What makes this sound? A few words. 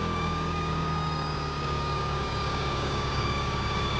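UTV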